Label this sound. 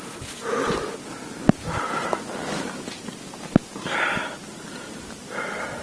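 breathing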